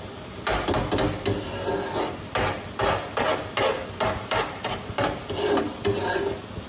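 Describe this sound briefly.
Metal tongs clicking and scraping against a skillet as egg, shrimp and vegetables are stirred.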